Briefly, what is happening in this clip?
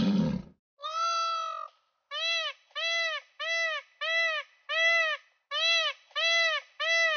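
Animal calls in three runs.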